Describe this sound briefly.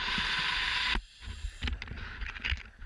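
Scuba diver breathing through a regulator underwater.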